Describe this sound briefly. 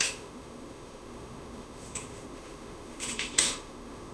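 Eating snow crab legs by hand: scattered sharp snaps and smacks of shell, fingers and lips.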